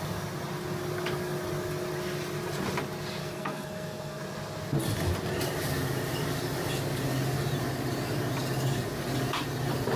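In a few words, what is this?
machinery hum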